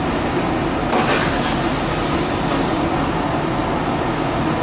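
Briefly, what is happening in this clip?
Interurban tram standing with a steady hum from its on-board equipment, broken by several sharp knocks.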